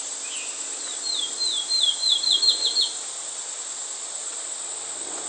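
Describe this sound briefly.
A steady, high-pitched chorus of insects.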